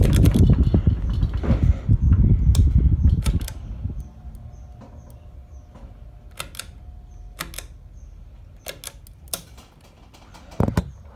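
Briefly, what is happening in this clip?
Hampton Bay Minuet II ceiling fan.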